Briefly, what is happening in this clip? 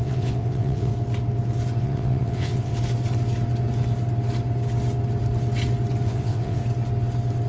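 A steady low machine hum with a constant thin whine over it. Faint soft clicks now and then from gloved hands handling dough on a wooden board.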